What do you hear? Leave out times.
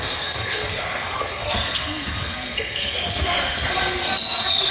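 Basketball game on a hardwood gym floor: the ball dribbling with repeated thuds, sneakers squeaking on the court, and players and spectators calling out, all echoing in a large gym.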